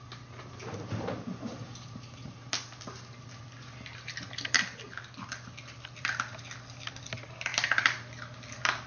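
Maltese dogs' claws clicking and tapping on a marble tile floor: scattered sharp clicks, some in quick clusters, over a faint steady hum.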